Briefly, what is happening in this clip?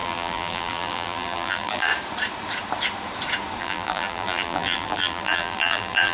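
Plastic spatula scraping and tapping against a non-stick wok in quick strokes as prawns are stirred and tossed, over a steady sizzle of frying.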